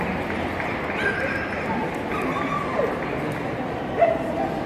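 Dogs whining and yipping over the talk of many people in a large sports hall, with one louder yip about four seconds in.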